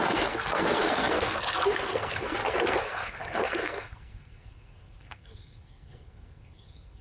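A person in rubber chest waders wading out through shallow lake water: heavy splashing and sloshing with each step for about four seconds, then it stops suddenly. Faint bird chirps follow.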